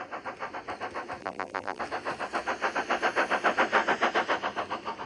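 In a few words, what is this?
model steam locomotive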